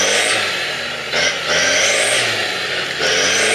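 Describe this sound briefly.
An off-road 4x4's engine revving hard again and again.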